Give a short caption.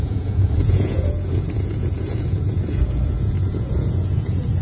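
Slices of kalbi beef sizzling on a gas-fired yakiniku table grill as they are laid on the grate with tongs.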